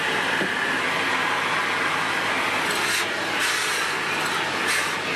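Shark upright vacuum cleaner running with a steady whooshing hiss as its hose wand sucks at the carpet, with brief sharper hisses about three and five seconds in.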